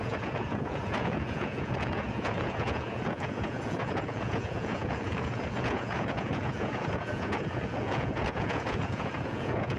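Steady running noise of a bus driving across a bridge, tyre and engine rumble mixed with wind buffeting the microphone at an open window.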